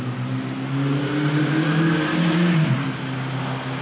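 A motor vehicle's engine passing by: a low, steady hum that grows louder to a peak between two and three seconds in, then drops in pitch and fades to a lower level.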